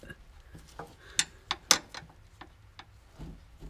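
Irregular metallic clinks and taps of a long screwdriver prying against a socket and the car's suspension cradle, levering the cradle over to centre the bushing mount. The two sharpest clinks come about one and a half and two seconds in.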